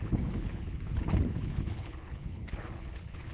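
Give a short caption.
Wind rumbling on a helmet-mounted camera's microphone during a fast mountain-bike descent on a gravel trail, with tyre noise and a few sharp knocks from the bike over bumps.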